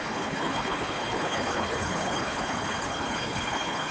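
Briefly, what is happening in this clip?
Mitsubishi-Rotem metro electric multiple unit approaching the platform with a steady rumble.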